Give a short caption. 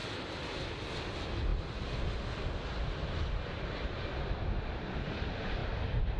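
Airbus A400M's four turboprop engines with eight-bladed propellers during a low flypast.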